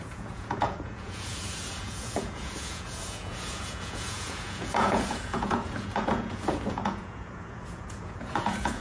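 A cardboard outer sleeve being slid by hand off a large boxed collectible: soft rubbing and scraping of card on card, with scattered light knocks and clicks as the box is handled. The loudest is a sharp knock about four and a half seconds in.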